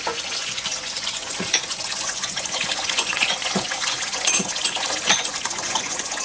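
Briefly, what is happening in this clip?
Tap water running steadily into a stainless steel sink, with a few light clinks and knocks of cups being washed up.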